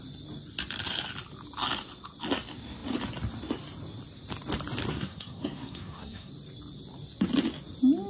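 Crunching and chewing of a crispy homemade snack stick: a run of sharp, irregular crunches as she bites and chews.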